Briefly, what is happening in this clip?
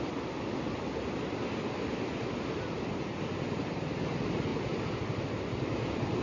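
A river in flood, fast muddy water rushing and churning in standing waves, making a steady loud wash of water noise.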